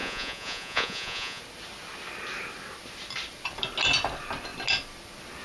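China dishes and the wire rack of a dishwasher being handled, clinking and clattering: a single clink about half a second in, a cluster of sharp clinks about three and a half seconds in and one more loud clink about a second later.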